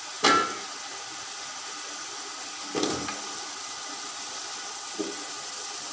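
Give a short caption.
Potato pieces going into a large aluminium pot of frying masala.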